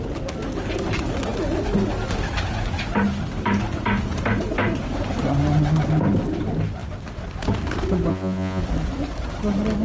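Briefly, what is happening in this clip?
Domestic pigeons cooing in low, repeated warbles, with sharp wing claps and flapping as birds take off and land.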